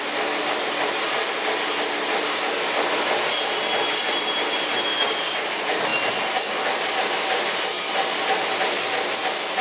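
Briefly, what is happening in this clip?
Steady mechanical running noise: a hum of a few steady tones under a hiss.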